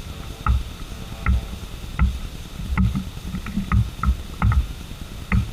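Basketball bouncing on a plastic-tile court: faint regular bounces about one every three-quarters of a second, each a dull thud with a short ring. A little past the middle the bounces come quicker and uneven for a moment.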